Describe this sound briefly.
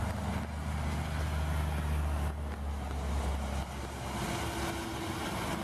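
Heavy diesel semi trucks passing on a highway, recorded from the roadside.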